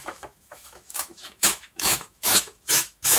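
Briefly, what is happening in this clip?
Scissors cutting a sheet of scrapbook paper in half.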